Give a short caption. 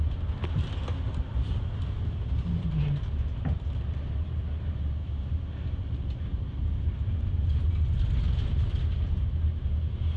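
Steady low drone of a Mercedes-Benz OH 1526 bus's diesel engine and road noise, heard from inside the moving coach.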